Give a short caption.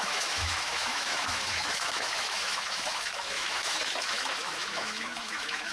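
Swimming-pool water splashing and lapping as swimmers move about, over a steady hiss.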